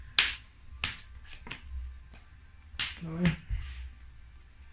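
Sleeved trading cards being flicked and laid down on a playmat during play: about four sharp clicks, spaced unevenly.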